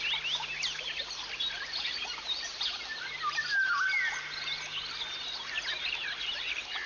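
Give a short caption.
Rainforest ambience of birds and other creatures calling.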